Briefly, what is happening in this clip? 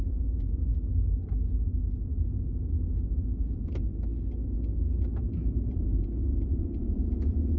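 Car cabin noise while driving: a steady low rumble of engine and tyres on the road.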